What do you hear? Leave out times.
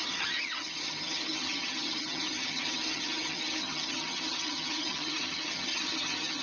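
Band sawmill running idle, not cutting: a steady, even machine whine and hum from its motor and blade.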